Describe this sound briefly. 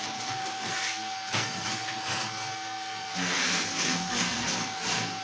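Steady whir of a welding machine's cooling fan, with a constant tone, under a few light knocks of the MIG torch and a steel test coupon being handled on a steel bench.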